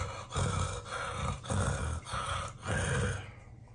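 A man imitating a monster's open-mouthed panting: a string of breathy in-and-out pants ("hih-huh, hih-huh"), fading out near the end.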